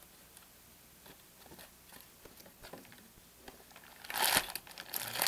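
Hands handling a cardboard mushroom grow-kit box: a few faint taps, then two short bursts of rustling and scraping about four and five seconds in.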